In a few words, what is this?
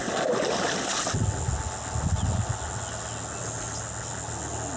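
footsteps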